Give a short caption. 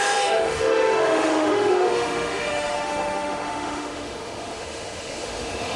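Diesel freight locomotive horns sounding a series of long blasts, the pitch dropping as the locomotive passes. The later blasts come from a Norfolk Southern GE C44-9W (Dash 9) leading an autorack train at a grade crossing.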